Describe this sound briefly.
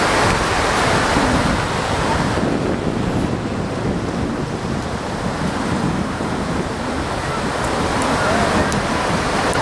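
Surf washing up on a sandy beach, with wind buffeting the microphone.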